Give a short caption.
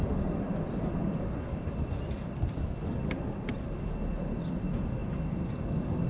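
Distant military aircraft flying over, a steady low rumble with a few faint clicks.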